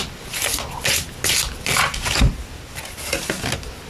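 Deck of tarot cards being shuffled by hand: about a dozen short, quiet card snaps and slides at uneven spacing, thinning out near the end.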